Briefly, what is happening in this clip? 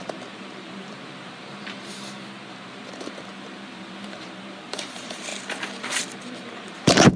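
Kinetic sand being cut and pressed underfoot, making faint soft crunching and squishing.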